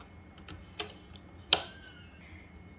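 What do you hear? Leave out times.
A few light plastic clicks from a Cricut Joy's tool carriage as the blade housing is handled in its clamp.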